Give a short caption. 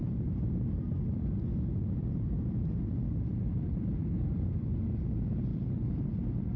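Steady, loud low rumble of a Boeing 737's jet engines and rushing air heard inside the passenger cabin on approach to landing.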